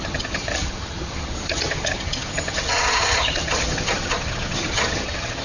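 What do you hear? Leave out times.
TRS-80 Color Computer floppy disk drive loading a large program: faint regular ticking from the drive.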